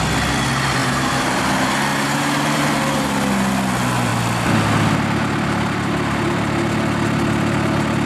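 John Deere 5101E tractor's four-cylinder turbo diesel engine running while the tractor moves, its pitch drifting slightly. About halfway through the sound changes abruptly to a steady diesel idle.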